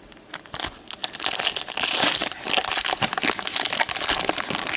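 A hockey card pack's wrapper being torn open and crinkled in gloved hands: a dense crackling that is loudest about two seconds in.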